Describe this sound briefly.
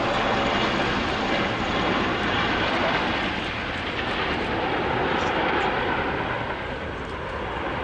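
Boeing CH-47 Chinook tandem-rotor helicopter flying past, loud, its engine and rotor sound falling in pitch.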